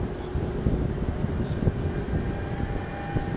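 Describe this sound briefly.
Low-floor city tram rolling past at close range.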